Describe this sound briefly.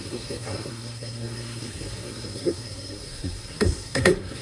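Mallet tapping on a CNC mill spindle assembly to drive the spindle out of its housing.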